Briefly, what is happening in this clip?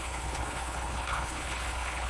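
Murukku deep-frying in hot oil: a faint, steady sizzle with scattered sharp clicks. The oil is still bubbling around the murukku, the sign that they are not yet done frying.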